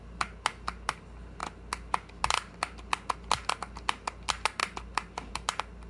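ShengShou magnetic clock puzzle being worked by hand: a quick run of sharp plastic clicks, several a second, starting about half a second in, as its dials and pins are turned and pressed.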